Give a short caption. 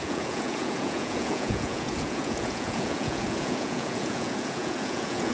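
Fast, shallow mountain river rushing over a stony bed in rapids: a steady rush of water.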